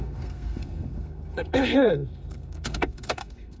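Keys jangling and clicking in a car cabin over a low steady hum, with a few sharp clicks late on.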